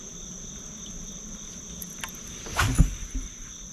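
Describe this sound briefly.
Steady, high-pitched chorus of insects singing without a break. A few knocks cut through it.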